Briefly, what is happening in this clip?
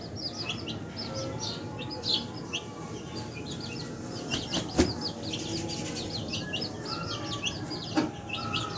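Chicks peeping steadily in many short, high peeps.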